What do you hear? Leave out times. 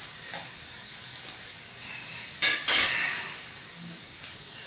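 Gram-flour sev frying in hot oil, a steady sizzle.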